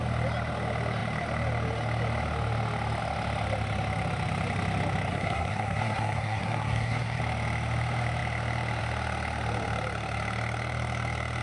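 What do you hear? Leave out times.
Swaraj 735 FE tractor's diesel engine running steadily as it pulls a tine cultivator through soil.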